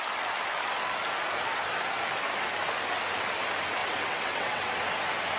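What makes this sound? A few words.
audience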